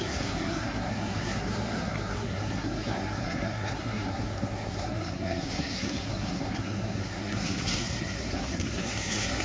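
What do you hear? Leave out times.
Steady low drone of a passing river express passenger boat's engines, over a wash of wind on the microphone and moving water.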